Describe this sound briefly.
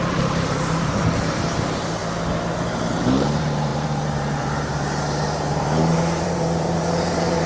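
Kubota DC70 combine harvester's diesel engine running.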